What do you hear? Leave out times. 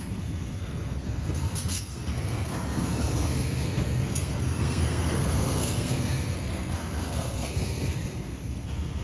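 A train rolling past close by: a loud, steady rumble and rattle of its wheels on the rails.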